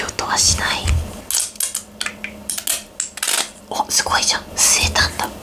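Sticky, wet clicks and squelches of slime being pressed out of a plastic syringe and pulled off a wooden tabletop, mixed with a man's close whispering.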